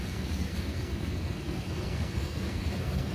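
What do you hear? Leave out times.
Loaded covered hopper cars of a freight train rolling past close by, the steel wheels rumbling and clacking over the rail joints.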